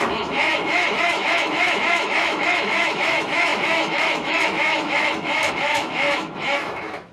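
Starter cranking a Case 485 tractor's diesel engine, with an even rhythm of about three compression pulses a second; it stops about six and a half seconds in.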